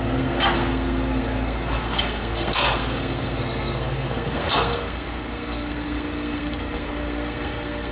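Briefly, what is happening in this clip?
Rotary-plate garbage truck packing: the engine hums steadily while a hydraulic whine comes and goes as the rotating plate cycles.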